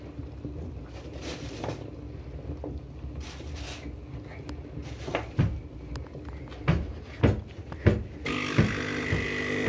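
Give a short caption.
Scattered knocks and clicks.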